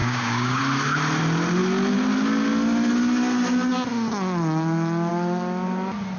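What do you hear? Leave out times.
Sixth-generation Honda Civic VTEC hatchback driven hard: its engine revs rise and fall over and over through gear changes and corners, with tyre squeal.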